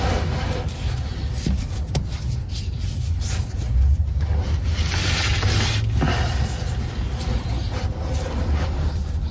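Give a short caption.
Scattered clicks, scrapes and rubs of a steel hex wrench being fitted and repositioned on a stubborn, tight transmission drain plug, over a low steady rumble.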